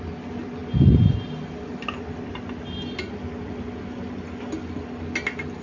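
Battered cauliflower pieces deep-frying in hot oil, a steady bubbling sizzle. A dull thump comes about a second in, and a few sharp clicks of the metal slotted ladle near the end.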